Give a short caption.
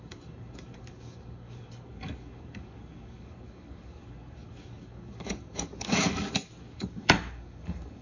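Light clicks and knocks of a wooden board and a metal-framed camping box being handled. A few scattered ticks lead into a dense run of clicks.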